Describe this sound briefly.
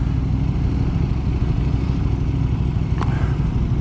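A motorcycle's V-twin engine running steadily at road speed, with wind rushing past the bike-mounted microphone.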